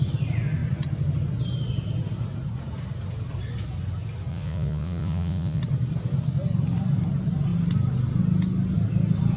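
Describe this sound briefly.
Outdoor ambience: a steady low rumble under a constant high-pitched hum.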